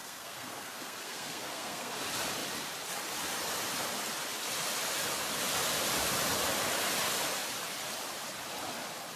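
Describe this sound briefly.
Ocean surf washing in slow swells.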